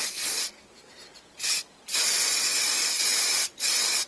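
Aerosol can of black spray paint hissing in four short bursts, the longest about a second and a half, as a second coat goes on.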